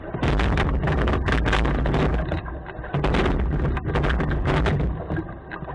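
Rowing boat under way: wind rumbling on the microphone with sharp knocks from the oars and boat, swelling and easing in a cycle of about three seconds, like the rhythm of the strokes.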